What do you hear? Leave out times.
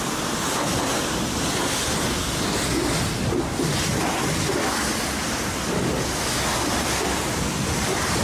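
High-pressure spray from a self-service car wash wand hitting a car's body: a steady hiss that swells and eases again and again.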